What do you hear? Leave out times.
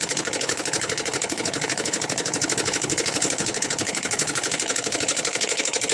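A boat's engine running steadily under way, with a rapid, even knocking beat.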